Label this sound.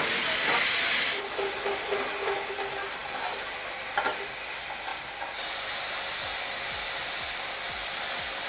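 steam locomotive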